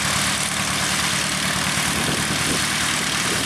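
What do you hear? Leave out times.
Light aircraft's piston engine and propeller running at idle, a loud steady drone with the hiss of propeller wash, as the low-wing homebuilt begins to taxi.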